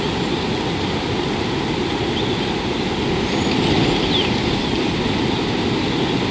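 Steady outdoor ambience at a waterhole: a low rumbling background noise with a thin high hiss over it, and a few faint high bird chirps in the middle.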